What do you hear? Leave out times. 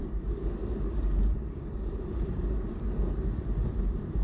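Steady low rumble of wind and road noise on a camera riding along on a bicycle, with several sharp clicks or knocks scattered through.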